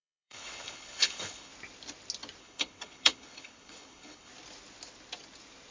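Light metal clicks and taps as a brass plate is screwed down onto a steel lapping table with a screwdriver. The clicks are sharp and irregular, a handful of them louder than the rest, after a short silent gap at the start.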